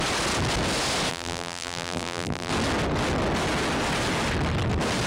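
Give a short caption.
Strong whirlwind gusts blasting the phone's microphone: loud, continuous wind noise with no let-up.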